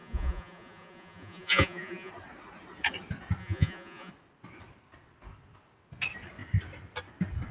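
Irregular sharp clicks and taps, the loudest about one and a half seconds in, mixed with a few short low thumps: small objects being handled close to the microphone.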